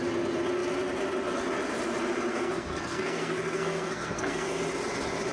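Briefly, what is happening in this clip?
Homemade 48-volt, 2000-watt electric go-kart driving along a tarmac lane: a steady motor whine over the rumble of its knobbly tyres.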